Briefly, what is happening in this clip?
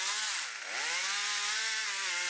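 Husqvarna T540 XP top-handle two-stroke chainsaw revving in repeated long bursts, dropping briefly toward idle between them. Within each burst the engine pitch sags and recovers as the chain cuts into the maple trunk.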